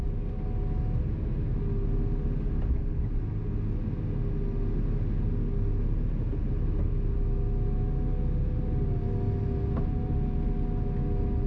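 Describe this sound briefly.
Heavy logging machine's diesel engine and hydraulics, heard from inside the operator's cab: a steady drone with whining tones that shift in pitch as the machine works, and a few knocks.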